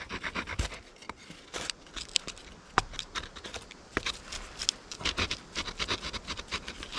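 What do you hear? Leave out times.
A grass tree flower stalk being scraped by hand to strip off its outer fibres, in quick irregular scraping strokes with sharp scratchy strikes.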